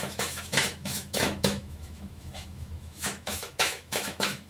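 Tarot cards being shuffled by hand: a run of short card slaps, then a pause, then a second run.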